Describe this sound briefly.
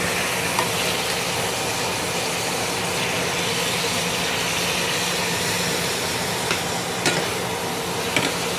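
Thin beef steaks sizzling steadily in a hot stainless-steel skillet.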